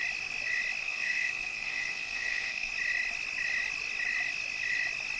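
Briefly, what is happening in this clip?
Chorus of small calling animals.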